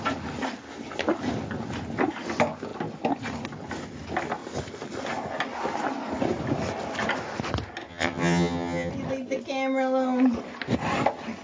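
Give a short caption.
A cow nosing and licking right against a phone's microphone: close, irregular snuffling, wet mouthing and rubbing scrapes.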